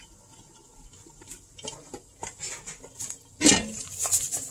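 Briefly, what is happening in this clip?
Eggs sizzling in a skillet, with a few sharp knocks of utensils against the pan.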